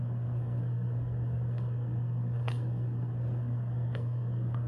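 A steady low hum, with a few faint flicks of baseball cards being slid one by one off a hand-held stack.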